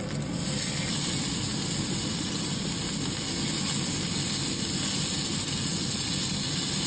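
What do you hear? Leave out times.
Wagyu–Welsh Black cross chuck steak searing in a hot cast iron skillet, sizzling steadily.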